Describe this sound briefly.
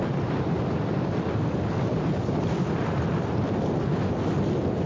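Steady wind buffeting the microphone, a constant low rumbling noise, over the wash of small waves at the water's edge.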